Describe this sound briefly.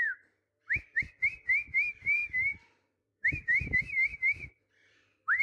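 A person whistling a repeated drill of short phrases for parrots to copy. First come quick runs of two to six short chirps that each flick upward.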